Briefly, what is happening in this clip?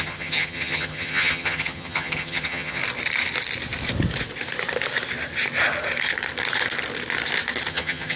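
Folded origami paper units rustling and crinkling in the hands as their pointed tips are slid under the flaps of neighbouring units, in irregular bursts.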